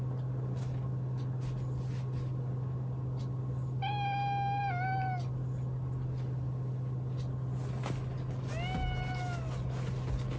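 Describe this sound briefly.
Domestic cats meowing while play-fighting.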